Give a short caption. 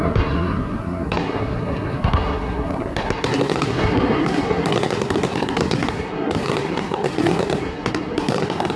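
Daytime aerial fireworks.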